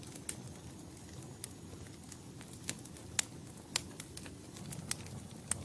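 Wood fire crackling in a fireplace: a steady low rumble of burning logs with scattered sharp pops, the loudest a little past halfway.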